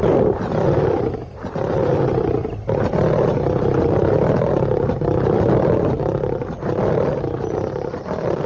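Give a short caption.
A lion roaring.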